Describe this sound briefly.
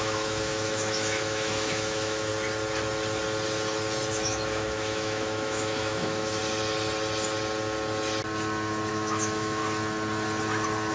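Steady electric motor hum with several fixed tones, typical of a workshop power tool running.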